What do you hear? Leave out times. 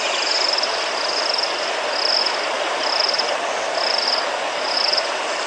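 River water flowing steadily.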